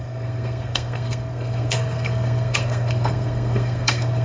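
Close-miked mouth chewing food, with a few sharp lip-smacking clicks about a second apart over a steady low hum.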